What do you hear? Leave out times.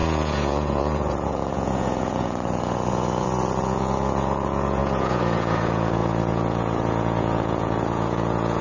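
Partner K12 90cc two-stroke cut-off saw engine running at speed.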